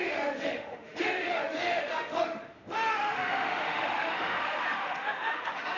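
A group of men shouting a haka chant in unison: two short shouted phrases, then from about three seconds in a long continuous group shout.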